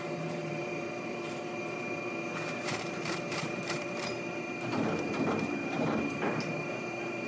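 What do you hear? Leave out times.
Industrial post-bed sewing machine stitching a leather boot upper in runs of rapid needle strokes.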